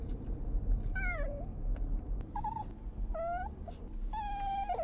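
Italian greyhound crying in a car: four high-pitched whining cries that bend up and down, the longest lasting about a second, over the car's low rumble. He is distressed by the car ride.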